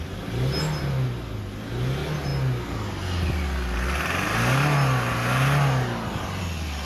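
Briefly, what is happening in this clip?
Toyota 2AD-FTV 2.2-litre four-cylinder turbodiesel running at idle.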